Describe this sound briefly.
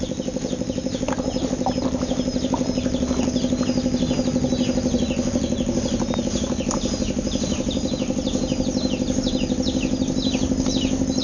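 Many rapid high chirps repeat throughout, from small birds in the tree, over a steady low hum.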